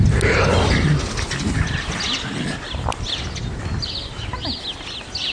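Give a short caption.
Small birds chirping in a quick series of short, high calls, over a low rumble of wind on the microphone, with a few sharp clicks.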